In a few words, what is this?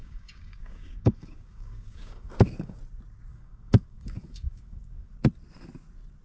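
impacts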